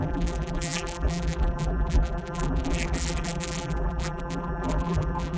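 Pen scratching across paper in short, irregular strokes, inking lines of a hand sketch, over a steady low hum.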